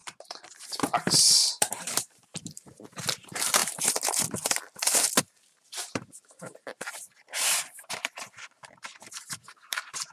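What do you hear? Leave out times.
Plastic wrap on a sealed box of trading cards crinkling and being torn off by hand, with many sharp clicks and rustles of handling.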